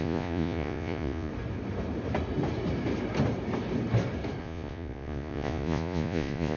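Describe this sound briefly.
A train of passenger coaches rolling past close by, its steel wheels clicking and clattering over the rail joints in a steady, continuous run.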